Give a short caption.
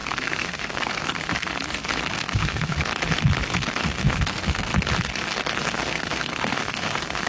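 Steady rain pattering on an umbrella held overhead.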